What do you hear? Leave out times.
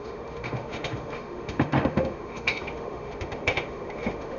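A metal can of fruit cocktail being emptied into a glass mason jar of liquid: a run of quick light clicks and taps.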